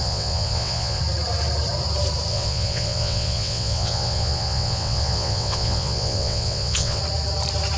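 Steady chorus of insects, a continuous high buzz, over a constant low rumble, with a few faint clicks about six and a half seconds in.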